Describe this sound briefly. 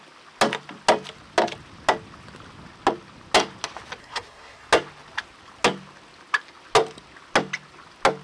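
Machete chopping into a green bamboo pole.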